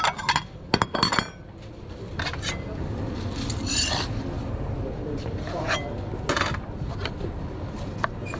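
Metal utensils and dishes clinking and knocking in irregular strokes as food is made up and served, over a steady low rumble.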